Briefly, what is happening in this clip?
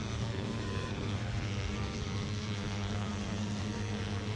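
Small-displacement motorcycle engines running hard at high, steady revs, heard from a bike riding at speed in a group.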